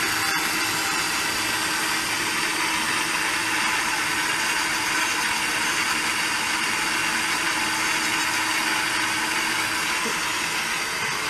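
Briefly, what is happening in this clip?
Lienhard rose engine lathe taking a cut: a steady power-tool whir and hiss from its motor-driven cutter as it works the piece.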